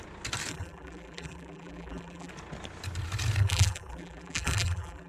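Gravel being raked out over a driveway, a metal rake scraping and crunching through the stones in irregular strokes, with a longer, louder pull in the middle.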